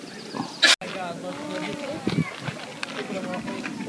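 People's voices talking in the background, with a brief loud rush of noise just before the sound cuts out sharply about a second in, where the footage is edited.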